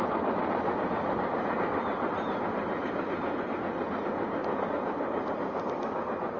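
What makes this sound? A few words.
freight train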